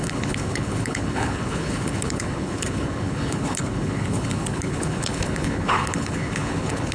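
Dwarf hamster nibbling a piece of food held in its paws: small sharp clicks and crunches come at an irregular pace, a few a second, over a steady low hum.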